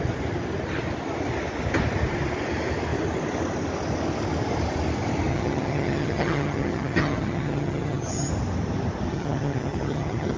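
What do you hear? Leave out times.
Steady city road traffic: vans, cars and a bus driving past, with a few short clicks here and there.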